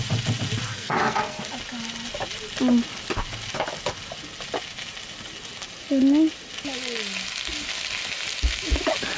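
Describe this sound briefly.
Food frying in hot oil in a pan, sizzling loudly and steadily, with short knocks and scrapes of a utensil stirring it.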